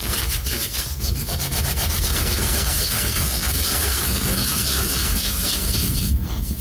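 A Scotch-Brite abrasive scouring pad scrubbed by hand in quick back-and-forth strokes along a rusty cast-iron lathe bed slideway that is still wet with rust-dissolving gel. The strokes are faint and rubbing.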